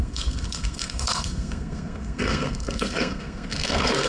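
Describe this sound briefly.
Foil wrapper crinkling while a Cadbury Crunchie chocolate bar is bitten and chewed.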